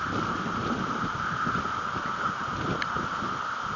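Outdoor ambient noise over open water: a steady hiss with irregular low rumbling, and a single short click about three seconds in.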